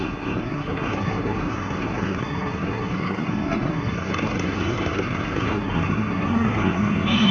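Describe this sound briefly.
Tractor diesel engine running steadily while it powers a hydraulic sugarcane grab loader.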